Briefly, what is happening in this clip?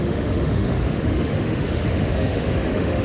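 Steady rushing roar of the distant Detian–Ban Gioc waterfall.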